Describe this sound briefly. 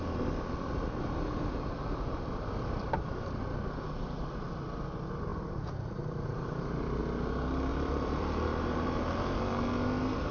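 Suzuki V-Strom 250 motorcycle engine running on the move, its pitch rising and falling with throttle and gear changes.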